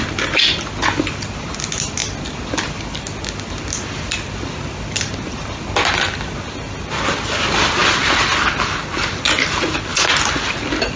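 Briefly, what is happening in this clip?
Close-up eating of steamed crabs by hand: sharp cracks and clicks of crab shell being broken and picked apart, with chewing and crunching between them.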